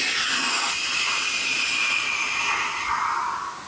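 A long, soft exhale blown out through pursed lips, as when blowing out a candle. It is a breathy rush of air, strongest in the first second, then trailing off and fading away near the end.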